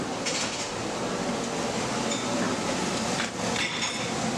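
Dining-hall clatter: a few sharp knocks and clinks, the loudest cluster about three and a half to four seconds in with a brief metallic ring, over steady room noise.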